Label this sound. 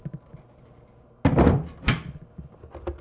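plastic cover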